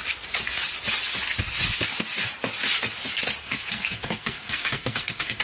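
Hand-tool work: a fast, uneven run of scraping and knocking strokes, with a steady high-pitched tone over them that stops near the end.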